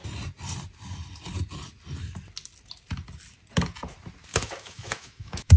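Raw chicken breasts handled on a wooden cutting board: soft rustling and a few light taps. Near the end a metal meat tenderizer starts pounding the chicken flat through plastic wrap, a steady run of heavy knocks about three a second.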